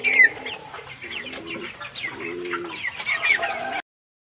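A flock of broiler chickens calling: many short, high, falling chirps mixed with some lower clucks, cutting off suddenly about four seconds in.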